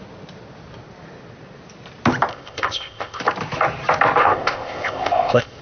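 Table tennis rally: the ball clicking sharply off the bats and the table in quick succession, starting about one and a half seconds in after a quiet lead-in.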